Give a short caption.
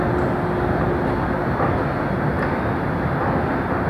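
Steady rumble and hiss of an underground metro station.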